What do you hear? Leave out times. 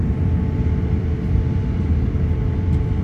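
Steady cabin noise of an airliner taxiing, heard from inside the cabin: a low rumble with a steady engine hum.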